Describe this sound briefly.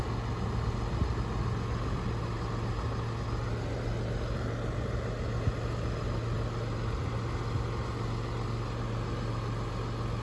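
Diesel tractor engine idling with a steady hum, under the broad rumble of two Boeing C-17A Globemaster jet transports flying overhead.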